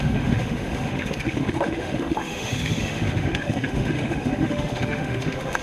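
Underwater water noise, a steady low rumble with bubbling, and a brief hiss about two and a half seconds in.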